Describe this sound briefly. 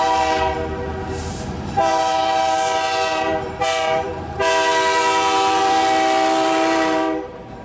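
Diesel engines of a GP10 and GP16 locomotive pair rumbling as the train pulls out.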